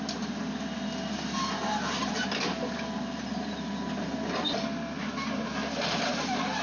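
Foton FR150-7 crawler excavator's diesel engine running steadily under load as it digs, with a few scattered knocks and clanks.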